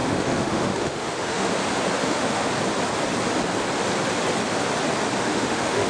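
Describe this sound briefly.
Steady rush of white water from a river cascade pouring over rocks.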